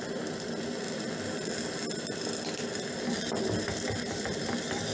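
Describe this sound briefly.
Chopped onion sizzling in a hot clay pot while a wooden spoon stirs and scrapes it.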